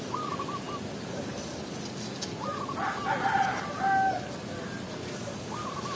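A rooster crowing once, about two and a half seconds in, lasting around a second and a half and ending on a held note. A short, higher call repeats three times, one near the start, one just before the crow and one near the end.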